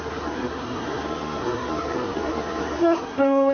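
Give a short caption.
Class 43 HST diesel power car running steadily at the platform.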